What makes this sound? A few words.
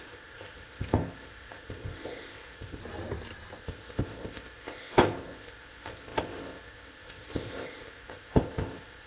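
spoon stirring pot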